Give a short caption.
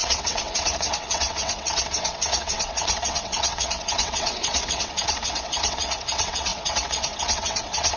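Lego pneumatic steam locomotive model running: its air cylinders and valves puff in a fast, even rhythm, over a steady hum.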